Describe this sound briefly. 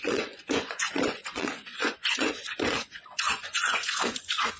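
Hard ice crunching as it is bitten and chewed close to the microphone.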